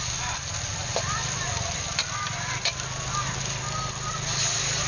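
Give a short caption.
Egg and shredded jicama frying in a metal wok, a steady sizzle with the metal spatula scraping and clinking against the pan a few times.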